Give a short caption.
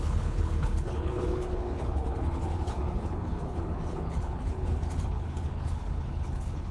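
Cabin sound of an Alexander Dennis Enviro400H MMC hybrid double-decker bus on the move.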